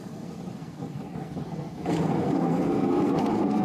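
City street traffic noise, then about halfway through a tram comes up loudly and passes, its wheels rumbling on the rails with occasional sharp clicks and clatters.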